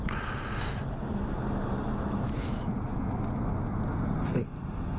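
Tyre noise from a 2012 Zero DS electric motorcycle rolling on pavement, a steady low rumble. A sharp click just after four and a half seconds.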